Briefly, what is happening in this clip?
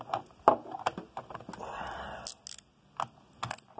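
Metal clicks, clinks and short scrapes as the chainsaw's bar nut is spun on by hand and a combination wrench is fitted and turned on it. The clicks come irregularly.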